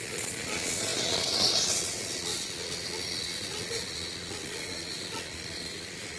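Union Pacific coal train's hopper cars rolling past: a steady rumble of steel wheels on rail with repeated clacks at the rail joints. The wheel noise brightens briefly at the start.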